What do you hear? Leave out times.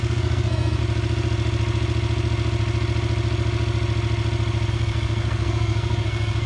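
Yamaha MT-07's 689 cc parallel-twin engine breathing through its stock exhaust, idling steadily.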